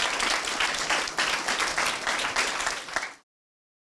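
Audience applauding, the clapping thinning and fading before it cuts off a little over three seconds in.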